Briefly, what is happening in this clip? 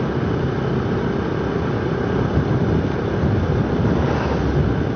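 Steady wind rush on the microphone mixed with a Yamaha YBR motorcycle's single-cylinder engine running at cruising speed on the open road.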